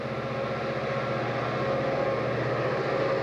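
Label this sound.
diesel locomotive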